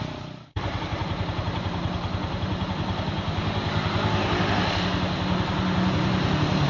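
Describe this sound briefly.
Road traffic: motorbike and car engines running and passing. The sound is steady and broken by two abrupt cuts.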